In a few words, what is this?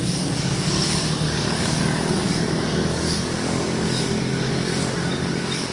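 engine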